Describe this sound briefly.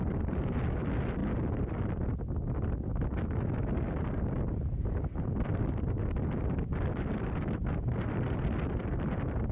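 Steady wind buffeting on the microphone of a camera moving downhill at skiing speed, a loud, rushing roar with no break.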